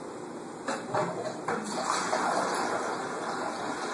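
A few faint short sounds, then water starts running steadily through a siphon hose into a bucket about two seconds in, as the siphon drains the reef vase.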